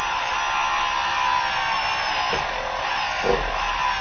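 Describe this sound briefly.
Small electric hydraulic pump of a radio-controlled skid steer loader running with a steady, high-pitched whine.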